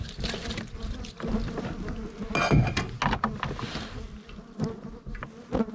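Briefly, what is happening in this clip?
Flies buzzing close around, a steady hum, with a few sharp knocks and clicks.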